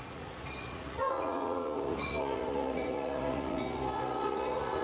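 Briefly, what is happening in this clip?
Metra bilevel commuter train approaching and passing.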